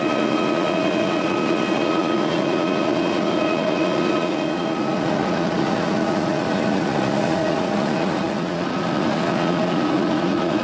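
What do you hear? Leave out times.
Jet aircraft engines and auxiliary power units running on an airport apron: a steady whine of several tones over a broad rushing noise.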